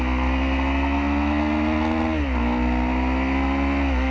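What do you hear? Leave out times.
Onboard sound of a sport motorcycle's engine at speed on a race track. The engine note rises under acceleration and drops sharply at each of several gear changes.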